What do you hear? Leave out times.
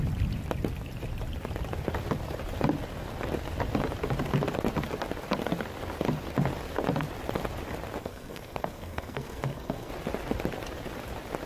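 Heavy rain falling on a tarp, with many sharp individual drop impacts over a steady hiss of rain.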